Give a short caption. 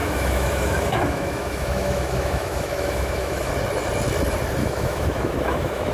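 Caterpillar hydraulic excavator's diesel engine running under load while it digs and swings.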